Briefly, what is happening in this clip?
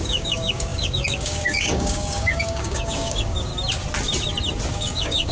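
Young chickens peeping in a wire cage: many short, high, falling peeps in quick succession, with a few sharp clicks.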